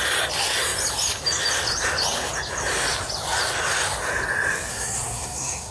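Steady outdoor background noise with a few faint, short, high chirps about a second or two in, and a couple of brief low sounds near the end.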